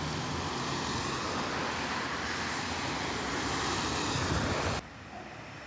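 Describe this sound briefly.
Road traffic: cars passing on the street, a steady tyre and engine noise that swells slightly.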